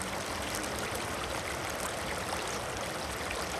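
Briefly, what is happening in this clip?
Water flowing steadily: an even, unbroken rush of running water.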